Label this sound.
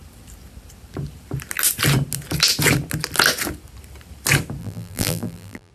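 slime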